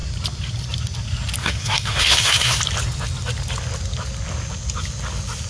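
A dog making short noisy sounds and clicks close by, busiest and loudest about one and a half to two and a half seconds in, over a steady low rumble.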